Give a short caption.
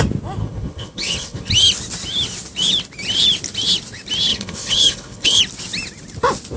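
Newly hatched mute swan cygnets peeping.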